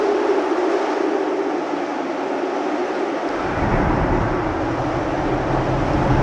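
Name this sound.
ambient drone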